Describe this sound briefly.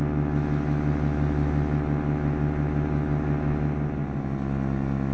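PAP Top 80 paramotor's two-stroke engine and propeller running hard in low-level flight, heard close up from the pilot's harness. The note stays mostly steady.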